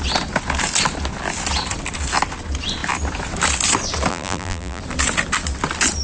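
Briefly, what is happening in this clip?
Water hyacinth being cut and handled by hand: a run of irregular sharp snaps and rustles from its fleshy stems and leaves.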